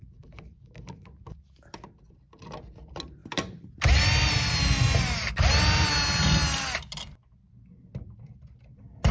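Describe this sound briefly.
Cordless power driver running in two bursts with a whine that rises and falls, backing out the receptacle's mounting screws.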